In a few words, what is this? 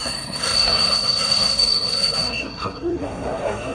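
train wheels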